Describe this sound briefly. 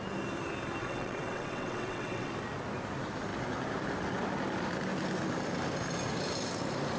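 Town street traffic.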